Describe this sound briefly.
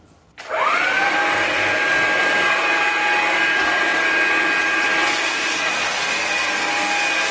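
A few faint ticks of cereal being scattered on carpet.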